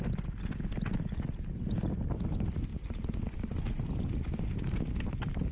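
Mountain bike descending a dirt trail at speed: heavy wind buffeting on the camera microphone and the rumble of tyres over the ground, with frequent small clicks and rattles from the bike.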